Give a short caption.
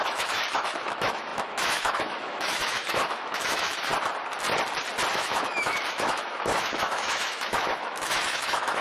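Aerial fireworks going off in a near-continuous volley.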